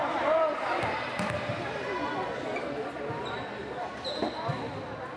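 Volleyball bounced a few times on a hardwood gym floor over gym chatter, with a short high whistle blast near the end, typical of the referee signalling the serve.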